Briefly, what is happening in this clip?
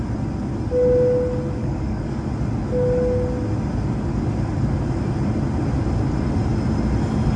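Cabin noise of an Airbus A220-300 taxiing onto the runway: a steady low rumble of engines and wheels.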